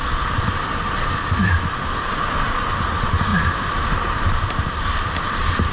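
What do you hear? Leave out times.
Steady rush of a river wave's whitewater breaking around a surfing kayak, with splashes against the hull and low rumbling buffeting on the microphone.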